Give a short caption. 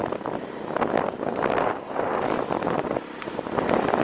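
Dirt bike riding over a rough trail.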